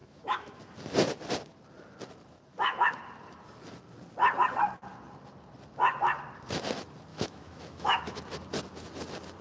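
Barking: five short barks spaced a second or two apart, with a few knocks and rustles between them.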